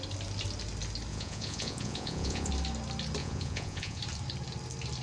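Hot cooking oil in a wok crackling and sizzling with many small sharp pops as fried fish is lifted out with a metal spatula and slotted ladle.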